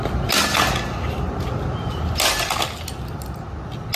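A bat smashing down on a plastic RC car on concrete: three sharp cracking hits about two seconds apart, each followed by a smaller knock as the pieces bounce.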